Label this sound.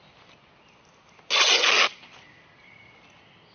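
cloth tearing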